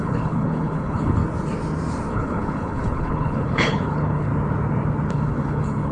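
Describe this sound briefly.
Low, steady droning hum over an even outdoor rumble: the 'strange sound' that residents heard outside and took for a mysterious sky noise.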